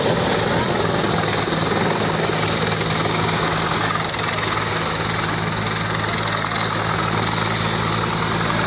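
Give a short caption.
Helicopter flying close by: the turbine's steady high whine over the constant noise of the engine and rotor.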